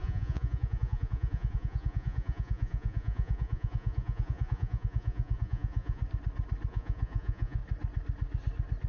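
Motorcycle engine running steadily at low road speed, heard from on board the bike, with an even, rapid beat.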